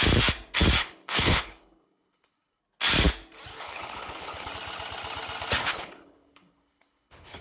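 A cordless drill spins the flywheel of a vintage David Bradley walking tractor's small air-cooled single-cylinder engine in three short, loud cranking bursts. About three seconds in, after one more burst, the engine catches and runs for a few seconds with a quick, even beat, then stops.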